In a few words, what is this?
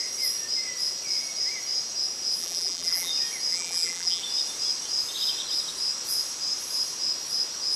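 crickets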